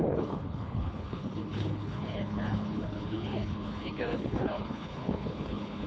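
A steady low engine drone throughout, with a brief gust of wind on the microphone at the start and scattered short high chirps from about one and a half seconds in.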